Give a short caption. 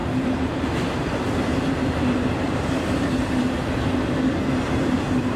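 Freight train of autorack cars rolling past close by: a steady roar of steel wheels on rail.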